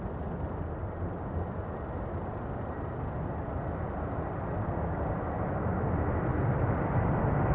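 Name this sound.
jet aircraft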